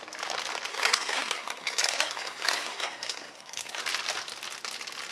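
Plastic instant-ramen packet crinkling and rustling in irregular bursts as hands pull a dry noodle block out of it. It eases a little about two-thirds of the way through.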